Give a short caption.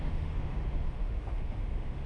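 Jeep driving slowly over a rough dirt trail.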